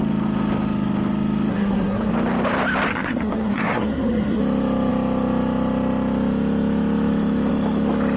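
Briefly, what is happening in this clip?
2010 Polaris Sportsman 850 XP ATV's 850 cc twin-cylinder engine running loud through an exhaust pipe that is falling off, so it sounds close to straight-piped.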